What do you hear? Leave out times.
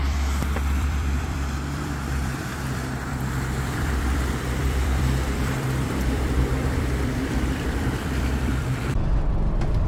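Motor cruiser's Volvo Penta engine running steadily under way, a low continuous drone.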